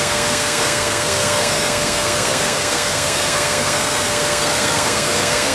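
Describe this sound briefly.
Steady machinery noise of a running stone flour mill plant: an even hiss with a few faint steady hums, with no rhythm and no breaks.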